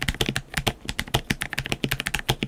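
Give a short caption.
Fast, continuous typing on a KBD67 Lite R2 mechanical keyboard fitted with Blueberry Lemon frankenswitches and MT3 Dasher keycaps. The switches are heavy, tactile and non-clicky but snappy: Outemu Silent Lemon housings with Outemu Blue stems, click jackets and two-stage 62 g springs. The keystrokes run densely.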